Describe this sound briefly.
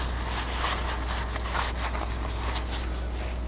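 Cloth rubbing over a small steel broadhead blade, wiping it clean.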